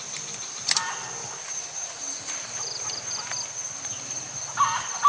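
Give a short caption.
Steady high-pitched chirring of insects, with scattered sharp clicks and rustles from a tent's poles and fabric being handled as it is pitched.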